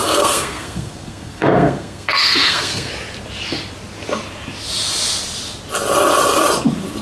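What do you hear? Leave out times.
Girls laughing and giggling.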